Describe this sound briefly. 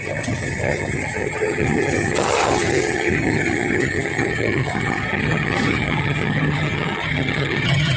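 Mini combine harvester running steadily, driven by a John Deere 5045D diesel tractor, its threshing drum and fans giving a constant drone.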